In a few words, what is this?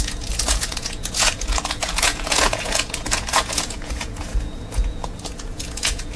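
card pack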